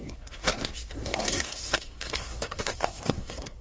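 Hands rummaging through a plastic storage bin of tools and supplies: plastic containers and packaging knocking and rustling in a string of short clicks and knocks.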